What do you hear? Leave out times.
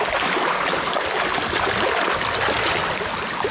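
Small waves on a choppy lake lapping against a dock and the stony shore: a steady wash of water broken by many small splashes.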